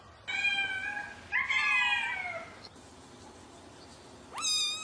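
Black kitten meowing three times: two calls close together, the second falling in pitch, then a higher call near the end.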